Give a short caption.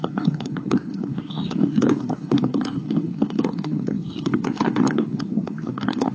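Rain dripping onto the nest-cam microphone and the nest.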